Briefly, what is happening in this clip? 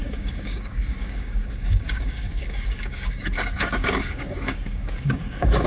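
Close-up eating sounds: chewing and mouth noises while burgers are handled, with small scrapes and rustles of the sandwich wrapping in a car cabin.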